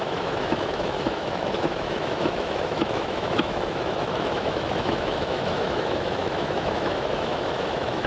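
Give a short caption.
Heavy rain pattering steadily on a tent, with sharp drop impacts ticking through it.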